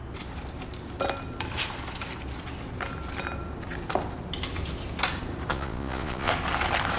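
Fried chicken wings being put into sauce and tossed in a bowl: repeated knocks and clatter against the bowl, some with a short ringing tone, and a denser rustling, scraping stretch near the end.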